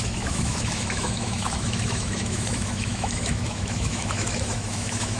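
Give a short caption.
A steady low drone with a faint hum in it, over outdoor wind and water noise.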